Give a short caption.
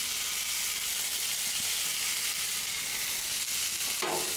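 Carne asada sizzling on a hot Blackstone steel griddle.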